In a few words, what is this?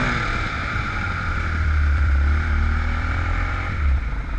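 motorcycle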